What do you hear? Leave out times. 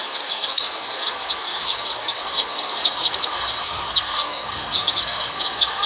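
Birds chirping over a steady hiss.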